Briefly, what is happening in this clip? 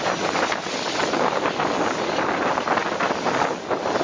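Wind rushing over the microphone at an open window of a moving passenger train, a steady loud rush mixed with the train's running noise.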